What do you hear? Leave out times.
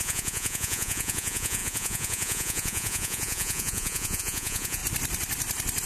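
Small stationary engine driving an irrigation water pump, running steadily, with water gushing from the outlet pipe and splashing into the pond channel.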